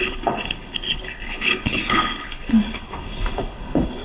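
Fork tapping and scraping on a dinner plate while eating: a few faint, separate clinks, the clearest about two seconds in.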